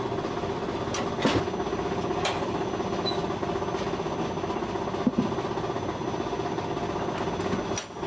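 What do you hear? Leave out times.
Automatic batter-dispensing mini-bread machine running: a steady mechanical hum, broken by irregular sharp clicks and clacks as the metal dispenser plates work over the cast-iron molds.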